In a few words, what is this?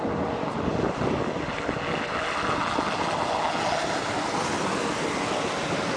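powerboat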